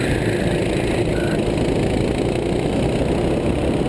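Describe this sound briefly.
Racing kart engine running hard, heard from the driver's helmet camera with wind rushing over the microphone; the engine note rises and falls a little through the corners.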